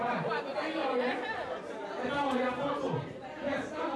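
Chatter of several voices talking at once, with no single speaker clear.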